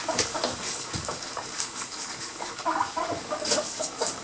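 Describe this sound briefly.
Several guinea pigs munching a romaine lettuce leaf: a run of many quick, crisp crunching bites. Short squeaks and chirps from the guinea pigs come now and then.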